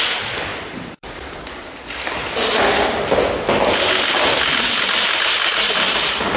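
Room sounds of two people meeting: footsteps, clothing rustle and a dense run of quick clicks and taps, busiest during the handshake. The sound cuts out completely for a moment about a second in.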